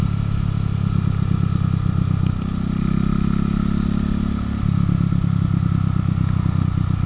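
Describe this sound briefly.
Buell motorcycle engine running steadily at cruising speed.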